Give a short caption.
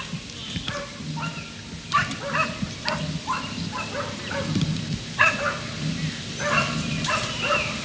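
A dog barking and yipping in repeated short, irregular bursts, excited barking at a bear up a tree.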